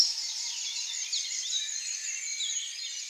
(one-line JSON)
{"title": "Rue de la Longeville, Hucqueliers, France - Hucqueliers - Oiseaux du matin", "date": "2019-05-26 05:30:00", "description": "Hucqueliers (Pas-de-Calais)\nAmbiance printanière du matin", "latitude": "50.57", "longitude": "1.92", "altitude": "119", "timezone": "Europe/Paris"}